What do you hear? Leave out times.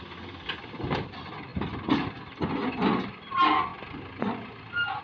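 Tractor engine running while its raised tipping trailer empties a load of soil.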